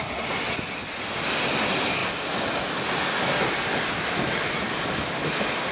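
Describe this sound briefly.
A train on the move: the steady noise of wheels running on the rails.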